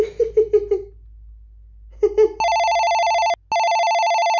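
A man laughs in short bursts, then a telephone rings twice with a fast two-tone warbling trill, each ring about a second long with a short break between.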